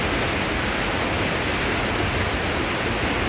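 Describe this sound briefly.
Waterfall and rocky mountain stream rushing: a steady, even hiss of falling and tumbling water.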